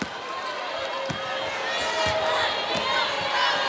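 Arena crowd chatter with a basketball bouncing on the hardwood court several times at uneven intervals.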